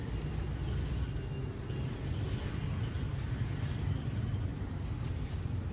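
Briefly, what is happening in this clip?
Road traffic: a steady low rumble of passing vehicle engines with street noise over it.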